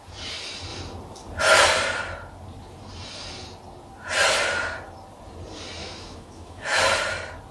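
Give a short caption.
A woman breathing audibly in a steady rhythm, paced to a repeated arm-raise and forward-bend exercise.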